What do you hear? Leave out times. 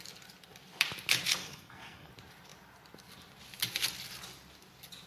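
Kitchen knife tapping and scraping against a plastic cutting board while small onions are peeled and cut: a handful of sharp, irregular clicks.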